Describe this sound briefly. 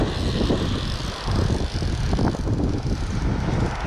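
Strong wind buffeting the microphone in gusts, over the wash of waves breaking on a sandy beach.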